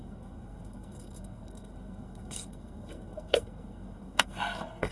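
A plastic sports-drink bottle being handled and set down: a few small clicks and a short rustle in the second half, over a steady low hum in the car cabin.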